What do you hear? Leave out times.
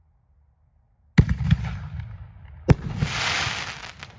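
A 1.75-inch canister artillery shell (Sky Bacon Hellcat Cans) being fired.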